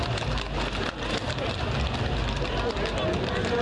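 Hooves of many horses clopping on an asphalt street in a dense, irregular stream of clicks, with indistinct crowd voices underneath.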